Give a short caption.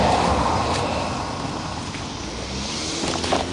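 A motor vehicle's engine.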